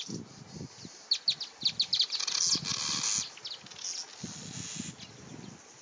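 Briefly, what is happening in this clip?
Small weaver-family songbirds, a red bishop and a southern masked weaver, giving quick high chirps in clusters.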